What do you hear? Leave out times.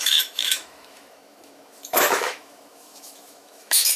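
Metal hand tools and brass fittings clanking and rattling as they are handled and sorted in a metal toolbox.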